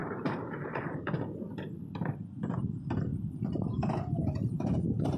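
Chairlift in motion: an irregular string of mechanical clicks and knocks, a few a second, over a low rumble, with a short falling squeak about two-thirds of the way through.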